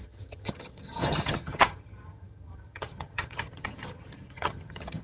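Handling noise close to the microphone: scattered clicks and rustles, with a louder rustling burst about a second in that ends in a sharp click.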